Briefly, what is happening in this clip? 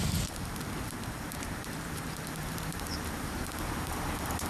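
Wood campfire crackling.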